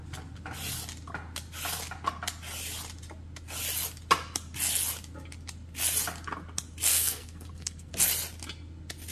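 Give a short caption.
Vegetable peeler scraping strips off a raw carrot.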